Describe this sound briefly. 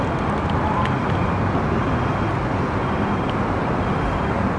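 Steady outdoor background rumble, heaviest in the low end.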